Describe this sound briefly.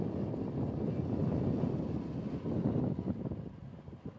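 Wind buffeting the microphone of a moving two-wheeler, with the rush of the ride.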